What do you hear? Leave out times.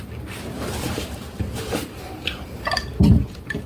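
Close-up eating sounds: quiet chewing and small clicks of cutlery and glass against a glass plate over a low steady hum.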